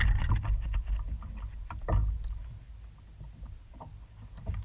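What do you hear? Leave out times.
Double-bladed kayak paddle strokes dipping and splashing on alternate sides of a sit-on-top kayak, with sharp knocks and a low rumble.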